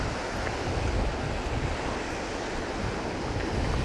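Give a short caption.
Wind buffeting the microphone with a low, flickering rumble, over a steady rushing noise.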